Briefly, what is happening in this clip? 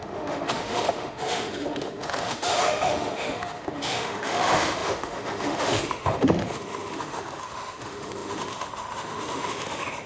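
Cardboard mailer box being opened by hand and its kraft-paper packing rustled and crinkled, with many irregular crackles and rips.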